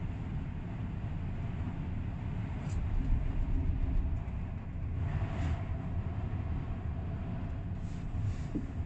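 Steady low rumble and rattle inside a moving gondola lift cabin as it runs along the cable. About five seconds in, a louder rushing swell comes as a cabin going the other way passes close by.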